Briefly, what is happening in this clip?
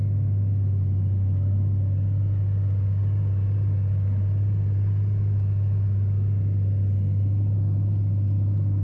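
Fendt 926 Vario tractor's six-cylinder diesel engine running steadily under load, heard as a deep, even drone inside the closed cab.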